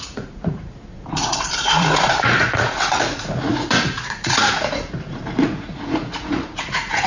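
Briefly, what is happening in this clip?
Close-miked eating: sharp, crisp bites into a brittle treat, one after another.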